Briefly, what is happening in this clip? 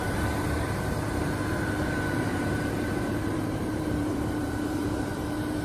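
Wheel loader with a Larue snowblower attachment running steadily, its diesel engine and blower throwing snow into a dump truck.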